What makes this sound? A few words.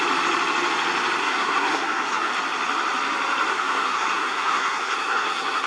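dump truck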